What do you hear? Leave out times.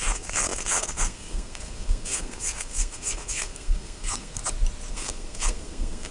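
Pink quilling paper strip drawn and rubbed along the shaft of a needle tool to soften and curve it: short, irregular scratchy swishes of paper, in uneven clusters.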